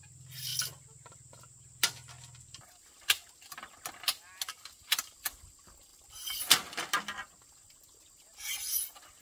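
Irregular sharp knocks and taps, about a dozen, clustered most densely around the middle, with a few short noisy scrapes.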